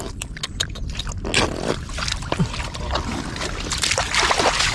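Shallow muddy water sloshing and splashing as a person wades and grabs for catfish by hand, with scattered small clicks and knocks at first and the splashing busiest near the end.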